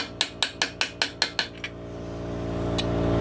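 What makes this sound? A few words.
hammer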